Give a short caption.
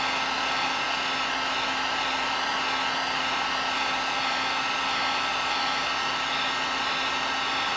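Electric heat gun blowing hot air to shrink heat-shrink tubing over a micro USB cable end: a steady fan rush with a constant whine.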